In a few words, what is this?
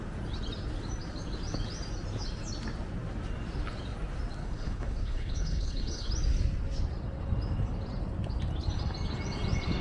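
birds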